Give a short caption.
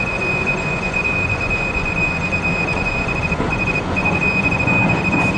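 Handheld satellite finder meter sounding a high, steady beep tone.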